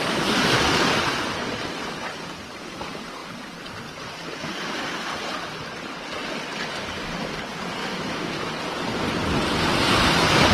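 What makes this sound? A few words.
sea waves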